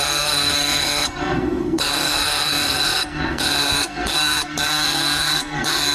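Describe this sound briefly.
Pneumatic dot peen marking machine's stylus pin hammering rapidly into a metal plate, a loud steady buzz broken by many short gaps as it stops and starts.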